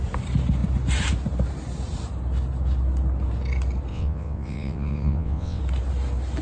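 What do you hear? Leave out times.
Tabby-and-white cat purring steadily while being stroked.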